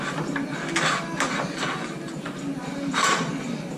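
Hands and a small tool working on aluminium track-saw guide rails: scattered clicks and knocks of metal, the loudest about three seconds in.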